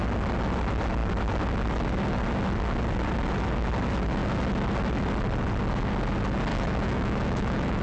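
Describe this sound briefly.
Monster truck engine running steadily while the truck drives, heard from inside the cab, loud enough to overload the recording.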